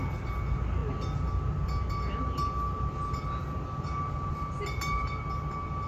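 Large metal tube wind chime ringing, struck lightly now and then with its tones sustaining and overlapping, over a low steady rumble.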